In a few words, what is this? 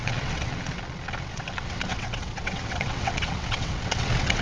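bear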